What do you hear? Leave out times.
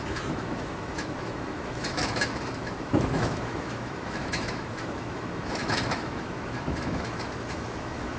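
Amtrak Crescent passenger train heard from inside the coach: a steady low rumble of the train running on the rails, with a few sharp clicks and knocks.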